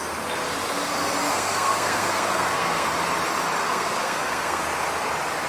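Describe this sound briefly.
Steady street traffic noise, with a semi-trailer truck running close by.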